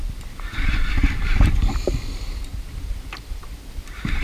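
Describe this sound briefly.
Water slapping against a jet ski's hull and wind rumbling on the microphone, with scattered knocks and clicks from handling a spinning rod and reel.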